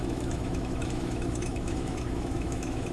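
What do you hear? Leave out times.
Ferry's diesel engine running with a steady, even drone.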